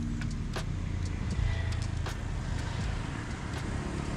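Steady low rumble of motor vehicles, with a few short clicks.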